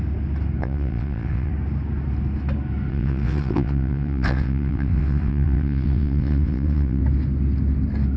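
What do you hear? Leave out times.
Steady low hum of a running engine, with a few light clicks and taps over it.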